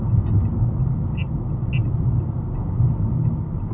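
Steady low road and engine rumble inside a moving car's cabin. Two brief high beeps sound about a second and a half and one and a half seconds in.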